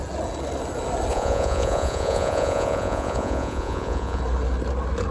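Garden-scale model diesel locomotive running along the track with a steady mechanical hum that swells about half a second in and eases near the end. A single click comes near the end.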